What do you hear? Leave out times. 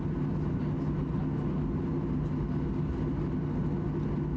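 Cabin noise inside a Boeing 737-800 while it taxis: its CFM56-7B turbofan engines make a steady drone at taxi power.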